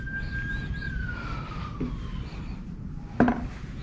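A faint emergency-vehicle siren wailing, one slow rise and fall in pitch. A single sharp knock about three and a half seconds in.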